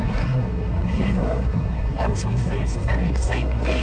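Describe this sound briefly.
Steady low rumble of road and engine noise inside a moving car's cabin, with a voice talking over it.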